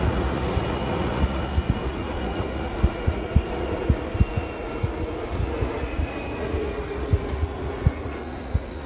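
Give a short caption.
Inside a Renault R312 diesel city bus under way.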